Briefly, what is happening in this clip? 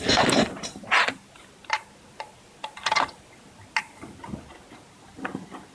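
Headphone cable and plug being handled.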